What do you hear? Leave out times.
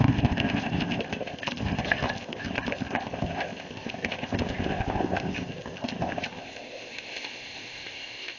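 Scuba diver's exhaled bubbles from the regulator, gurgling underwater in three long bursts with quieter pauses between breaths. Faint clicks run throughout.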